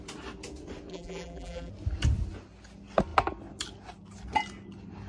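Handling and movement noise: scattered light clicks and knocks, with a dull thump about two seconds in.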